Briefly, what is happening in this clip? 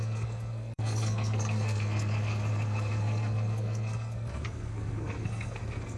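Diesel engine of a heavy earthmoving machine working under load.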